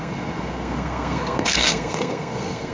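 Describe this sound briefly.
Fired clay spindle whorls clinking as they are set down on brick paving.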